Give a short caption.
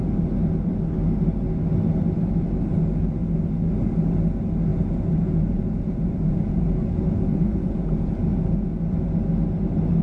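Cabin sound of a Boeing 737-900ER's CFM56-7B jet engines running at low thrust while the airliner taxis: a steady rumble with a constant low hum.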